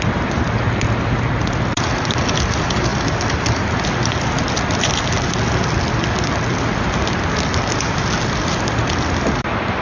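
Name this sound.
campfire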